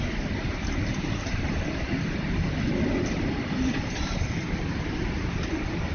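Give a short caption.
Steady low rumble of jet engines and rushing air heard inside an airliner's cabin on its descent to land, with a faint hum that comes and goes a few times.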